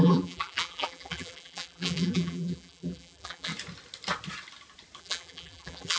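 Black Labrador puppy giving short low growls while it bites and paws at a spring door stop. Several sharp clicks and knocks come from the stop being hit, the loudest about six seconds in.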